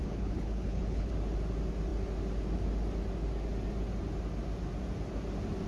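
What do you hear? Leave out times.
Inside a Gillig trolley-replica hybrid bus under way: a steady drivetrain and road rumble.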